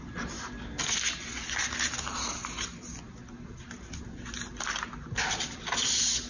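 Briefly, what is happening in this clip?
Paper, cardboard and plastic packaging of a glass screen protector being handled.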